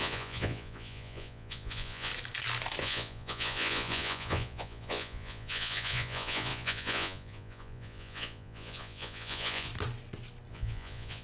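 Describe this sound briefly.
Trading card pack wrappers from 2017 Topps Star Wars Journey to The Last Jedi hobby boxes being torn open and crinkled by hand, in irregular bursts one pack after another.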